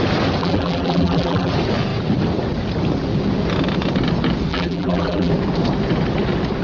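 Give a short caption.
Dense rushing wind-and-sea noise like a stormy ocean.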